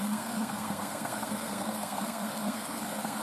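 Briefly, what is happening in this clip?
Shallow stream rushing and splashing over rocks, a steady unbroken rush of water.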